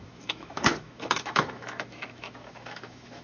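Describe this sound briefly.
Clicks and knocks from a Dometic RV refrigerator's doors being handled.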